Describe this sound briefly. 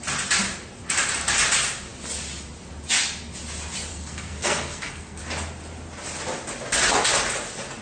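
Aluminium-framed glass sliding door panel being handled and fitted into its frame track.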